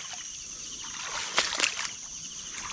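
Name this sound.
water splash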